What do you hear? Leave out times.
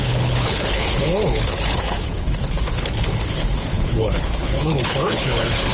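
Heavy rain drumming on a car's roof and windshield, heard inside the moving car's cabin, with a steady low road and engine rumble underneath.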